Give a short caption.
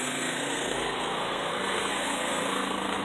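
Pressure washer running steadily, its motor and pump droning under the hiss of the high-pressure spray hitting a car.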